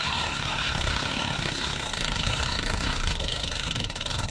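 Hand-cranked boat trailer winch ratcheting in a fast, steady stream of clicks as its strap pulls a Sea-Doo Fish Pro personal watercraft up onto the trailer; the clicking stops suddenly near the end.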